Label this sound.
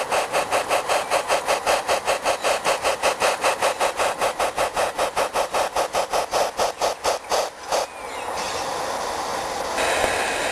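steam locomotive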